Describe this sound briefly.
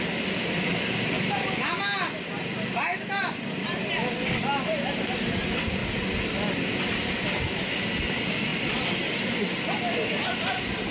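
Steady mechanical drone of a mechanical bull ride running as it spins with a rider on it.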